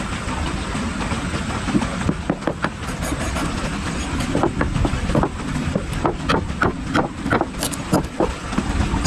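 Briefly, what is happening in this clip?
Small machete chopping and splitting a thin bamboo stick stood on a wooden block: sharp knocks, irregular and often in quick runs.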